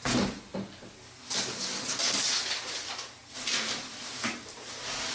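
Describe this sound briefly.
Handling noises from moving a UPS unit and its cables.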